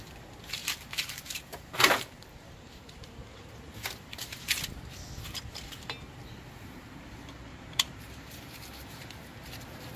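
Scattered small metallic clicks and taps as a screwdriver and the brake rotor's retaining screws are handled at the wheel hub, with one louder knock about one and a half seconds in and a sharp single click near the end.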